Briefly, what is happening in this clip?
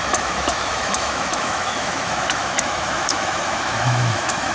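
A man eating fish with his fingers: sharp mouth clicks and smacks while chewing.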